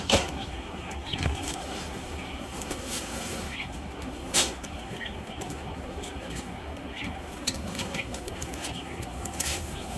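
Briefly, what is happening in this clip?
Jumbo wild-type Coturnix quail giving faint, short chirps now and then, with a few sharp clicks.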